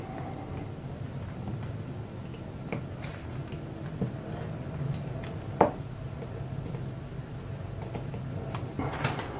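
Scattered faint clicks and taps of small metal parts being handled on a watchmaker's lathe headstock, with a sharper click about six seconds in and another near the end. Otherwise near silence.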